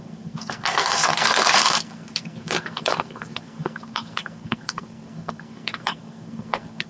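Cellophane wrapping and tissue paper crinkling as a wrapped bundle of flowers is lifted out and handled. A dense rustle starts about half a second in and lasts about a second, then gives way to scattered sharp crackles.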